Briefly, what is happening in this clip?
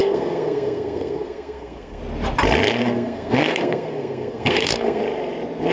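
2021 Chevrolet Camaro SS's 6.2-litre naturally aspirated V8 starting with a loud flare through its quad-tip exhaust, settling into a steady idle.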